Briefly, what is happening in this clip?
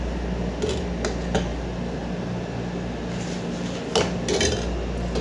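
Metal ladle working hot milk in a metal saucepan, clinking sharply against the pot about a dozen times at irregular intervals. A steady low hum runs underneath.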